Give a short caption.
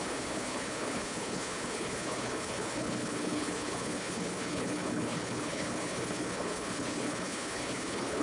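Cockpit noise of a Cessna light aircraft on its landing approach: the piston engine and propeller running at low power under steady rushing air noise.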